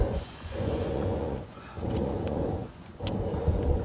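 Curd being churned with a wooden churning stick in a tall pot: rhythmic sloshing swishes of the frothy liquid, about four strokes, each under a second with short pauses between. This is the churning stage of separating butter from curd for ghee.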